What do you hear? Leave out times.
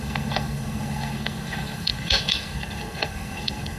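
Hand stapler clicking as staples are driven through folded banana leaves.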